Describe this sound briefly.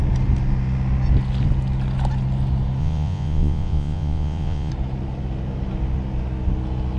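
A steady low engine hum runs throughout.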